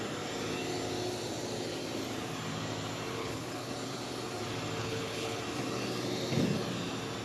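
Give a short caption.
Upright vacuum cleaner running steadily on carpet.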